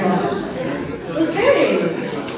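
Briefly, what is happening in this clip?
Speech: a woman talking into a microphone through a PA, with other voices chattering.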